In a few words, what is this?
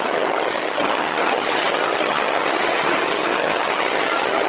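freight train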